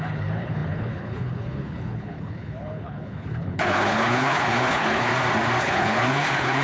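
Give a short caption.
Car engines idling side by side at a street-race start.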